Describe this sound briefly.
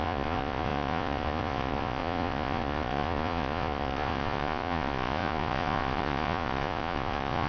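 Paseco PWA-3300 window air conditioner running in cooling mode: a steady rush of fan air over a low hum, with a few steady tones.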